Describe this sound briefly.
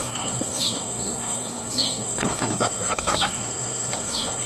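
A steady, high insect drone from crickets or cicadas.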